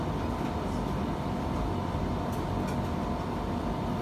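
Steady room hum and hiss from building or projector equipment, with faint steady tones in it and a few faint high clicks.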